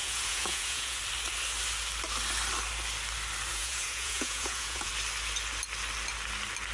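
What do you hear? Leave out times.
Chicken feet and vegetables sizzling in a hot wok while a metal spatula stirs them.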